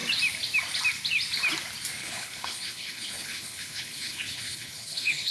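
A bird chirping over and over, short high chirps about four a second, fading out midway and starting again near the end.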